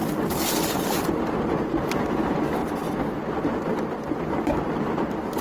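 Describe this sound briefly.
A few knocks from food containers being handled.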